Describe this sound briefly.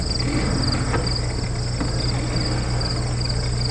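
Outdoor insect chorus.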